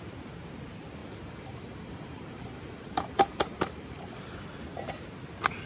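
Small clicks and clinks of camp cooking gear being handled: a quick cluster of four or five sharp clicks about two and a half seconds in and another sharp click near the end, over a steady hiss.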